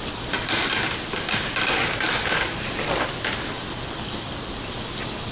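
Ground-beef hamburger patties frying in a non-stick pan: a steady sizzle with a scattering of sharp crackles and pops between about a half and three and a half seconds in.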